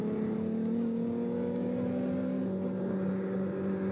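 Off-road race buggy engine running hard at high revs, its pitch climbing slowly during the first couple of seconds and then holding steady.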